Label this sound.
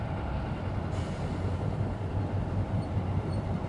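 armoured vehicle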